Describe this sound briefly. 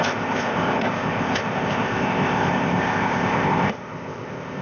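Steady hiss of kitchen noise with a few light clicks while fried pastries are rolled in granulated sugar in an aluminium tray.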